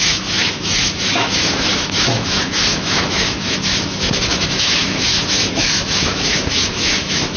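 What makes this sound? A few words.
head massage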